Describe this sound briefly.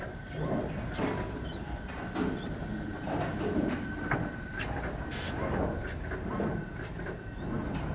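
Automated board-handling and feeding line on a wood-processing machine running: planks knocking and clattering on the conveyors and feed rollers, irregular clacks over a steady machine rumble.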